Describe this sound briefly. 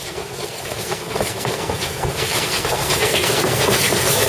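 Steam train running: clattering wheels and a steady rushing noise.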